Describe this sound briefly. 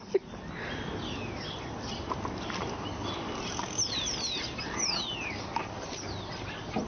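Small birds chirping in short high sweeps, off and on, over a steady outdoor hiss.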